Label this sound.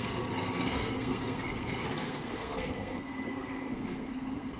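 road roller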